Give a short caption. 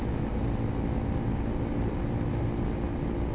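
Lifan KPM 200's 200cc single-cylinder engine running steadily at cruising speed, mixed with heavy wind and road noise on the helmet microphone.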